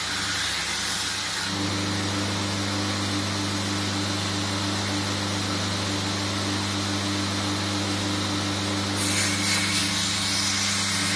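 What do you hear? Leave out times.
Belt grinder running with a steady motor hum while a steel shashka (Caucasian sabre) blade is ground against the abrasive belt to open its edge, with a grinding hiss.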